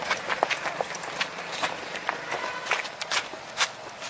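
Footsteps of a group of people running on a paved road: shoes slapping the surface in quick, uneven overlapping steps.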